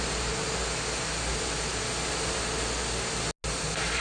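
Glassblowing bench torch burning with a steady hiss, a faint steady hum underneath. The sound drops out for an instant near the end.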